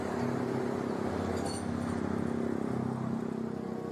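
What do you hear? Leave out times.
Roadside traffic: a heavy fuel tanker truck and other vehicles driving past with their engines running, a steady traffic noise with engine hum that shifts in pitch as they go by.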